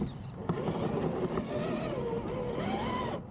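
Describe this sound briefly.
Traxxas TRX-4 RC truck's electric motor and geared drivetrain whining, its pitch rising and falling with the throttle in several runs.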